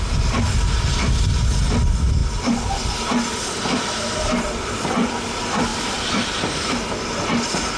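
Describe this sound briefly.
Steam locomotive hauling a train of coaches past.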